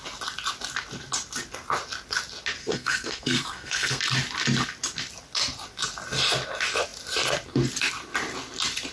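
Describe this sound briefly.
Chewing and crunching of a mouthful of puffed rice (muri) mixed with chicken curry, many short crisp crunches and wet mouth sounds.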